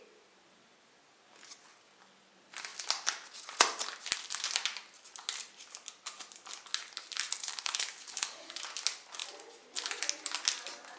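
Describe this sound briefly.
Plastic cracker-pack wrapper crinkling and rustling as hands tear it open and unwrap the pack.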